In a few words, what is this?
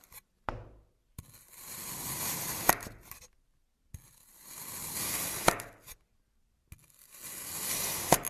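sand cutting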